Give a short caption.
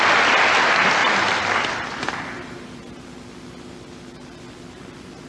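Concert-hall audience applauding as the soloist walks on stage.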